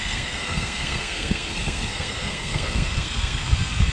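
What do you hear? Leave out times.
Wind buffeting the microphone of a bike-mounted camera, with mountain bike tyres rolling and the bike rattling over a dirt trail on a descent.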